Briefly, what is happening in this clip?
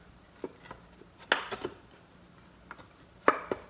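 Wooden frame strips knocking against the tabletop and each other as they are slid and pressed into place around a thin plywood sign panel: a scattering of separate short wooden knocks.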